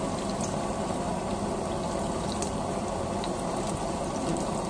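Tomato vada fritters deep-frying in hot coconut oil: a steady bubbling sizzle with scattered small pops.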